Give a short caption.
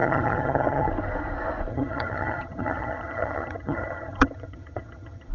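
Steady, muffled rumble of wind and tyres on a wet road, picked up by a camera on a moving bicycle, with several sharp knocks.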